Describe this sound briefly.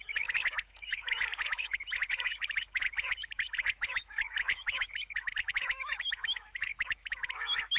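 Quail calling continuously, a dense run of rapid, short chirping notes.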